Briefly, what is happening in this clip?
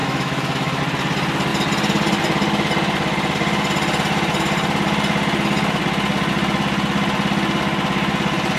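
Woodland Mills HM126 bandsaw mill running on its Kohler gasoline engine while the blade saws a board off a squared log.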